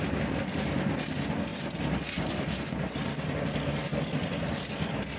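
Matachines dance in full swing: drumming, the dancers' hand rattles and their stamping steps merge into a dense, continuous din.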